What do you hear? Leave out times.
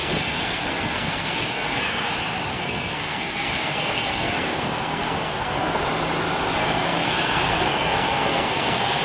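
Airbus A320-214 airliner's CFM56 jet engines running at low taxi power as it rolls past, with a steady whine.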